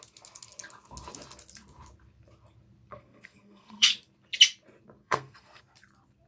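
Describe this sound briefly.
Pet budgerigar giving short, sharp chirps now and then, some falling in pitch, over faint spoon-and-dish clatter and eating sounds.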